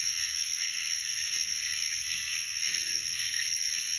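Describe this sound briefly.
Steady high-pitched chorus of night insects, a constant shrill drone.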